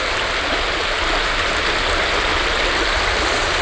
michelau, river sauer
At the river sauer, the sound of the floating water - Coming from the nearby station and reflecting on the water - the sound of a train driving into the station and a french announcement followed by the constant river sound and some birds chirping inside the forest.
Michelau, Fluss Sauer
Am Fluss Sauer, das Geräusch von fließendem Wasser. Vom nahen Bahnhof kommend und im Wasser spiegelnd. Das Geräusch von einem Zug, der in den Bahnhof einfährt und eine neue Durchsage, gefolgt von einem konstanten Flussgeräusch und einigen Vögel, die im Wald zwitschern.
Michelau, rivière Sauer
Sur la rivière Sauer, le bruit de l’eau qui coule – En provenance de la station proche et se répercutant sur l’eau – le bruit d’un train entrant en gare et une annonce en français suivie du bruit continu de la rivière et quelques oiseaux gazouillant dans la forêt.
Project - Klangraum Our - topographic field recordings, sound objects and social ambiences